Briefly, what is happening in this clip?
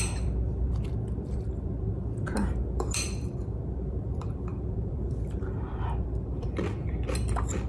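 A fork scraping shredded cabbage coleslaw out of a glass mixing bowl into a small glass bowl, with a few sharp clinks of the fork against the glass.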